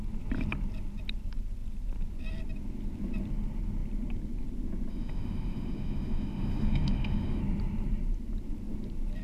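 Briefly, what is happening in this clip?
Low, steady underwater rumble of water surging over a shallow sandy seabed, heard through a camera housing, with scattered sharp clicks.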